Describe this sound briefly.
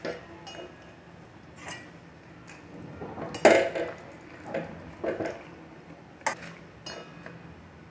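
Perforated steel slotted spoon knocking and scraping against a steel pan as fried pancakes are laid into sugar syrup: irregular clinks.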